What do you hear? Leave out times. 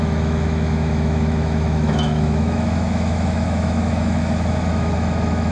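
IHI 40JX mini excavator's diesel engine running steadily, with a higher whine from the hydraulics that stops and starts again a few times as the arm is worked.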